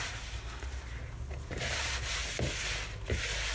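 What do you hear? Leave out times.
Hands rubbing and pressing a dry, crumbly flour-and-milk dough in a plastic mixing bowl, a scraping hiss that rises and falls with each stroke, broken by a few sharp knocks. The dough is still shaggy and stiff, being gathered together.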